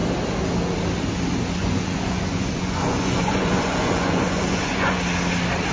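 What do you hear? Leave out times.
Self-serve car wash pressure-washer wand spraying water onto a truck in a steady hiss.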